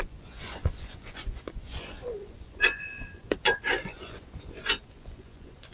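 A spoon scraping and clicking against a small metal pot, with a couple of short ringing clinks about three seconds in. The sounds are quiet and sparse.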